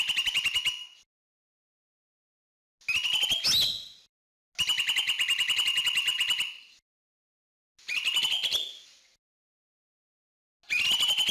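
Cucak hijau mini (lesser green leafbird) calling in fast trills of evenly repeated notes. The trills come in five separate bursts of one to two seconds each with short silences between, and several end in a quick rising note.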